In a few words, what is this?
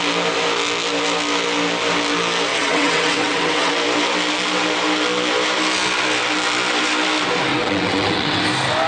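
monster truck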